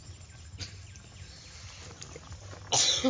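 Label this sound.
animal cry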